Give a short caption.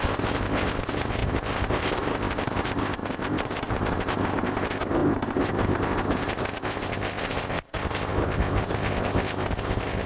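Motorboat engine running steadily at cruising speed, with wind buffeting the microphone.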